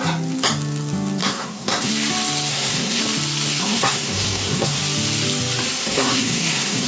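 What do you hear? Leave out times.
Ground meat and diced onions sizzling in a frying pan, stirred and scraped with a metal slotted spatula.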